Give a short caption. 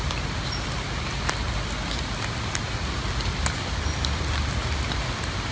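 Steady rain falling, an even hiss with scattered sharp drips. A short, faint high chirp comes now and then.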